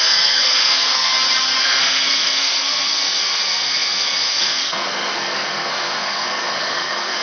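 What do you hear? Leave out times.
A 10 hp electric chainsaw mill ripping a pine log lengthwise: a loud, steady whine of motor and chain over the noise of the cut.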